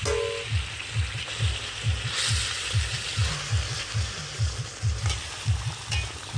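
Thick fish-curry gravy bubbling at a boil and sizzling in an iron karahi, with low plops several times a second, as fried tuna pieces are stirred in with a metal spatula. The spatula strikes the pan with a single ringing clink about a third of a second in, with lighter scrapes and taps later.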